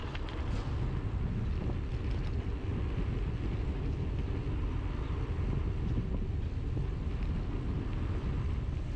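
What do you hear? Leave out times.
Steady wind noise on the microphone and tyre rumble from a mountain bike rolling along asphalt.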